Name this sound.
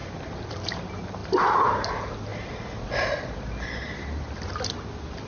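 water splashing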